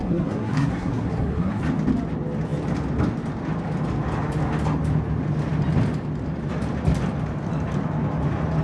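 Babbacombe Cliff Railway funicular car running along its rails: a steady rumble with a low hum and a few light clicks.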